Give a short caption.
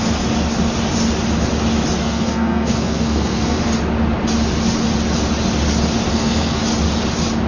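Gravity-feed paint spray gun spraying metallic base coat: a loud, steady hiss of atomising air and paint.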